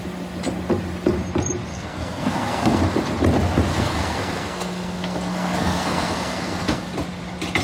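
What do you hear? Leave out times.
DAF CF refuse truck running at the kerb.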